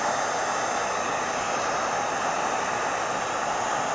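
Wagner HT1000 1,200-watt heat gun running, its fan blowing a steady rush of hot air onto the painted hull planking to soften the paint.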